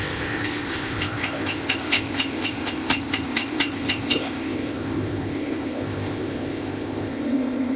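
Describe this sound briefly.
Steady hum of an automatic mawa kettle's motor-driven stirrer.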